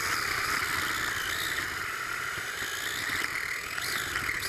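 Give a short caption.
Losi 1/24-scale brushless RC car driving hard over rough pavement, heard through a camera riding on the car: a loud, dense rush of motor whine, gear and tyre noise whose pitch rises and falls with the throttle.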